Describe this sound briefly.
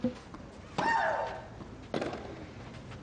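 Tennis rally.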